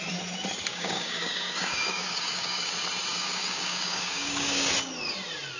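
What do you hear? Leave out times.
Electric motor of drain-clearing equipment working a clogged sink drain line.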